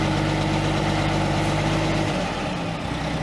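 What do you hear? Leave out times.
Mack E7 12-litre inline-six turbo diesel of a dump truck running.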